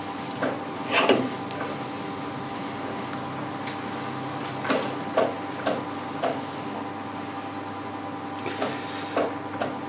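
A hollow Morse taper 3 sleeve is twisted and slid by hand off a turned steel taper during a trial fit with marking blue. It gives scattered light metal clicks and knocks and soft sliding rubs.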